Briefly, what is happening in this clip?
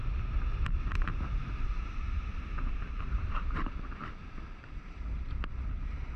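Wind buffeting the microphone over the wash of surf breaking on the beach, with scattered sharp clicks and knocks.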